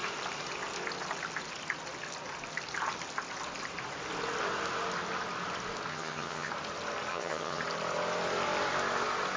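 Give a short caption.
A large wok of oil deep-frying oyster fritters, sizzling steadily with constant small crackles.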